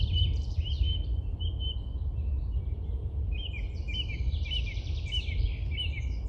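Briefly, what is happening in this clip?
Songbirds singing without a break: varied phrases in which short notes are repeated several times over, above a steady low rumble.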